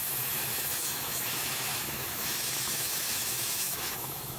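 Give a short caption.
Steady hiss of steam jetting from a travel kettle's steam attachment onto a skein of handspun wool, steam-setting the yarn to relax the excess twist left from spinning.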